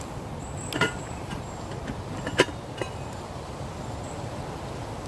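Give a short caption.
Smoky campfire of damp split wood burning with a steady hiss, broken by a few sharp clicks.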